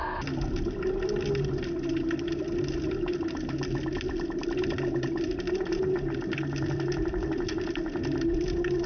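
Steady motor hum with a fast, even ticking, heard underwater, like a boat's engine and propeller carrying through the water.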